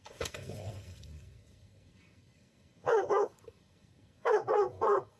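A dog barking: two barks about two and a half seconds in, then three in quick succession, then one more just before the end.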